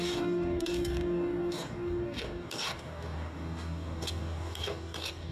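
Metal spatula scraping and clinking against a steel wok as corn kernels are stir-fried, in irregular sharp strokes.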